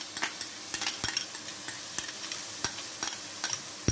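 Shredded chicken frying in a hot metal pan: a steady sizzle with scattered sharp ticks. A single dull thump comes about four seconds in.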